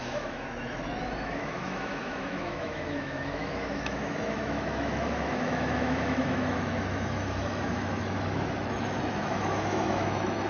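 Diesel engines of two garbage trucks, a Peterbilt 320 and an Autocar WX automated side loader, running as the trucks pull away, slowly growing louder. A faint rising whine comes in about three seconds in.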